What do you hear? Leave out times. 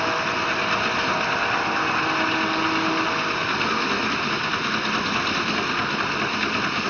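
Diesel railcar running along the line: steady engine drone mixed with the wheels' rolling noise on the rails.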